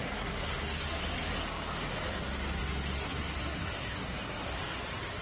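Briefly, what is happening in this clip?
Passing road traffic rumbling, swelling and fading as vehicles go by.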